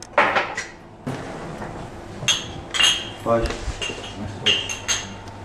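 Drinking glasses clinking together in a toast, several short ringing chinks in the second half, over the hubbub of people at the table.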